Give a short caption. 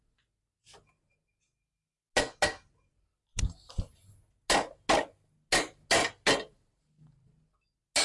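Sharp hammer taps on a Yamaha Vixion motorcycle engine's crankcase, knocking the case halves apart.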